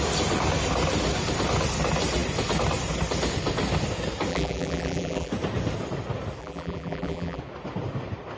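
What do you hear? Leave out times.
A five-car Shiokaze limited express electric train passing.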